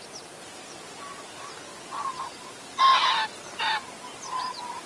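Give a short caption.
Birds calling.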